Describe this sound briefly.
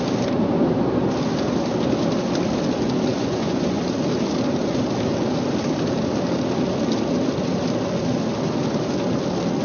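Heavy rain hitting the car's roof and windshield, heard from inside the cabin, over steady tyre and road noise on a wet highway.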